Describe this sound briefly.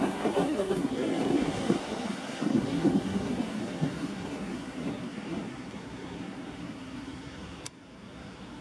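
EN57 electric multiple unit running into the station close past the platform.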